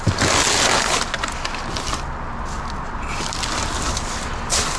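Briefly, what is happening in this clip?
Clear plastic trash bags rustling and crinkling as they are grabbed and shifted inside a metal dumpster, with scattered knocks.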